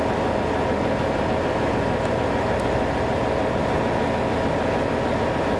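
Ultra-high-pressure water-jetting pump unit's engine running steadily, with a faint steady whine, before the jet is fired.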